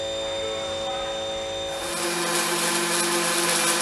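Steady electrical hum with a few held tones. About two seconds in, the steady hiss of a robotic welding arc comes in over it.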